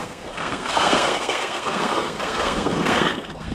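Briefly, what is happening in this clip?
Skis carving and scraping over a groomed, hard-packed piste, turn after turn.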